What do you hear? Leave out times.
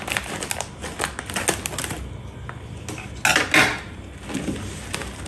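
Plastic rice bag crinkling as it is handled and opened.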